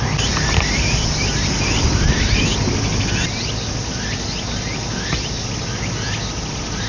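Birds chirping in short rising calls, repeated many times over a faint outdoor background, with a single sharp click about half a second in.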